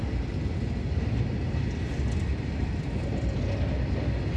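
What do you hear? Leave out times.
Covered goods wagons of a freight train rolling steadily past at close range: a continuous loud rumble of steel wheels on the rails.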